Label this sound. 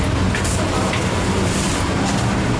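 footsteps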